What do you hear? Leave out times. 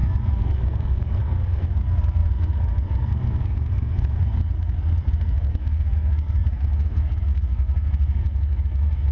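Chevrolet Nova's engine heard from inside the cabin, running low and steady as the car rolls along at low speed, with thin whines that fall in pitch.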